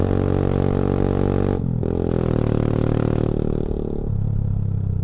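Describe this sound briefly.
Motorcycle engine running while riding, its pitch rising and falling, with wind noise on the microphone.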